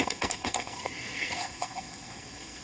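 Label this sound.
stamp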